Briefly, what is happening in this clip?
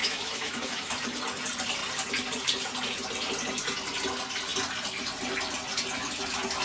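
Steady rushing of running water, even throughout, with a faint low hum beneath it.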